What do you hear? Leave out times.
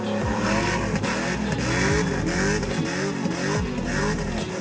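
LS3 V8 in a BMW E46 drift car doing donuts to heat its tyres.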